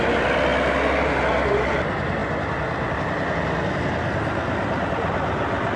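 Engine of a homemade off-road tractor running steadily under load as it drives through mud, with a low hum that drops out about one and a half seconds in.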